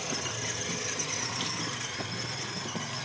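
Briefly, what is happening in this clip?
Battery-powered ride-on toy car's electric motor and gearbox whining steadily as it drives.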